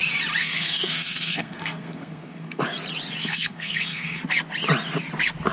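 Lew's spinning reel's drag whining as a hooked false albacore pulls line off the spool, its pitch wavering with the fish's run. It sounds steadily for over a second, eases off, then comes again in short spurts.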